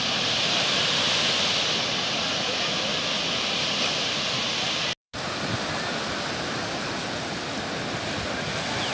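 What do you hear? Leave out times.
Surf breaking and washing up a sandy beach.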